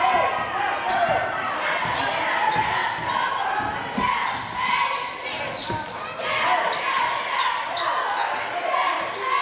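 Basketball being dribbled on a hardwood gym floor, a run of short bounces, under steady voices from players and spectators echoing in a large gym.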